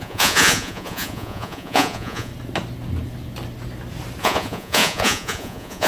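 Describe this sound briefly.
Plastic covers and doors of an HP M452 laser printer being handled, giving irregular sharp clicks, snaps and knocks.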